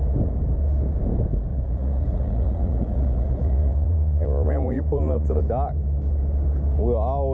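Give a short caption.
Pontoon boat's outboard motor running steadily underway, a constant low rumble heard alongside wind on the microphone.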